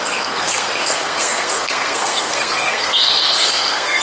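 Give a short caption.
Outdoor spring ambience of birds and insects.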